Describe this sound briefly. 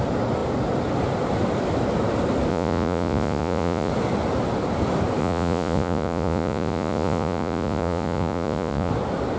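Heavy ocean surf: big waves breaking and washing in, a steady rushing noise that never pauses.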